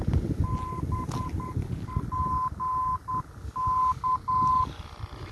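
Brookmans Park VOR navigation beacon's Morse identifier heard through a Malachite SDR receiver's speaker: a tone of about 1 kHz keyed out dash-dot-dot-dot, dot-dash-dash-dot, dash-dot-dash, spelling BPK, once, over low background noise.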